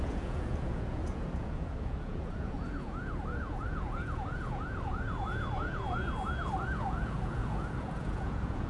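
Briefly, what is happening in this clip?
City traffic ambience with a steady low rumble.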